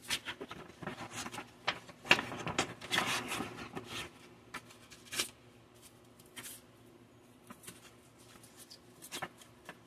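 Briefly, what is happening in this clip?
Sheets of wet/dry silicon carbide sandpaper handled with gloved hands: the paper rustles, slides and crackles in irregular short bursts as sheets are lifted, shuffled and flexed.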